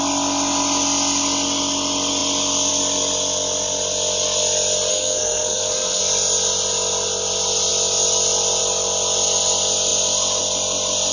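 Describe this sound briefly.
Compressed-air spray gun hissing steadily as it sprays paint.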